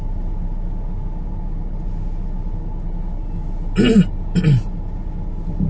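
Steady low road and engine rumble inside a car's cabin, then a person coughs twice about three and a half seconds in.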